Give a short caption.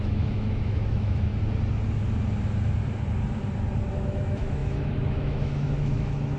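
Inside a moving Mercedes-Benz city bus: a steady low engine drone with tyre noise from the wet, slushy road.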